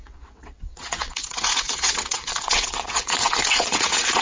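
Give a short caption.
A baseball card pack's wrapper being torn open and crinkled.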